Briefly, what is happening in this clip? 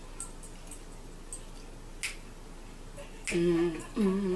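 Metal forks clicking and scraping on plates as two people eat, in scattered irregular taps.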